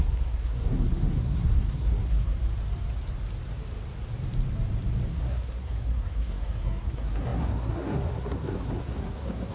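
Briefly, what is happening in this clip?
Heavy rain with a deep rumble of thunder.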